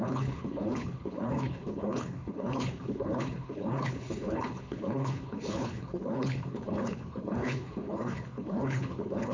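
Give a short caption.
Electrolux Turbo AquaJet LTA15 direct-drive top-loading washing machine agitating a full load of sheets and towels in water.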